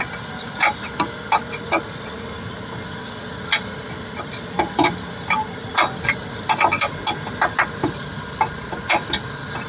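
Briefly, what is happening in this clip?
Hand tools and metal parts clinking and clicking irregularly while a rear drum brake's wheel cylinder and brake pipe are being undone, over a faint steady hum.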